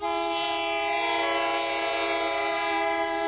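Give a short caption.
Nathan chime air horns on Long Island Rail Road cab cars, heard as a string of separate horn blasts cut together: a Nathan K5LA five-chime horn first.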